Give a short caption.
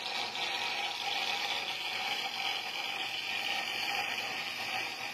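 Datyso 400B automatic-feed, burr-free metal cutting saw running with a steady, even machine whir.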